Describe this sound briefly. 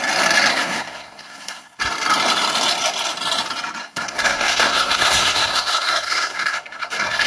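Manual push reel mower's spinning cylinder blades cutting grass against the bed knife: a steady whirring rasp.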